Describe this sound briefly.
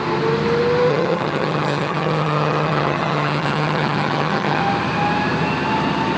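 Diesel railcar moving off from a stand and accelerating, heard from inside the car.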